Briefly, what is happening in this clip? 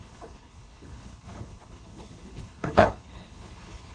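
A new radiator being lowered and seated in a 2002 Jeep Grand Cherokee's radiator support, giving scattered knocks and clunks as it meets the frame and rubber grommets.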